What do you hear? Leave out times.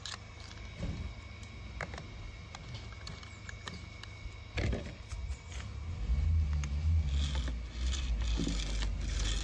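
Small toy monster truck being handled and rolled across paper and a plastic tabletop: scattered clicks and scrapes of the wheels.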